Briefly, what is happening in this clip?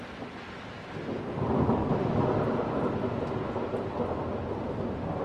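Thunder rumbling over steady rain.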